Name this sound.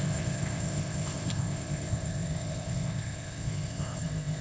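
engine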